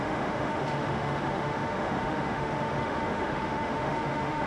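Steady ambient hum of a large railway station hall: an even rushing noise with a constant faint whine, no single event standing out.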